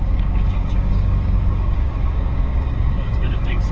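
Piston engine and propeller of a single-engine light aircraft running steadily at low taxi power, heard inside the cockpit as a deep, even drone.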